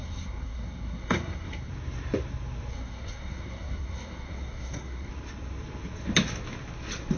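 A steady low rumble with a few scattered knocks and clicks, the loudest about six and a half seconds in and two near the end: footsteps on the floor of a travel trailer and handling noise from a camera being carried through it.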